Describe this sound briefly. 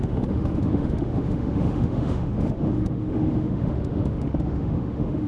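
Triumph motorcycle engine running steadily at cruising speed on the open road, with wind rushing over the helmet-mounted camera's microphone.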